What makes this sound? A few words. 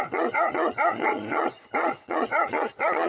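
dog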